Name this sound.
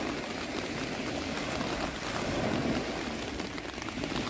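water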